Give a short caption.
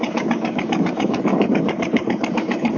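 Boat engine running steadily at constant speed, with a rapid, even firing beat.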